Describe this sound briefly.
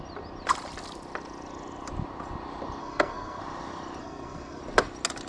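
Handling noise from a crappie held over a kayak: a handful of sharp clicks and knocks.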